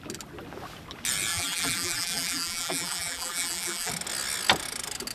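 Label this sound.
outboard motor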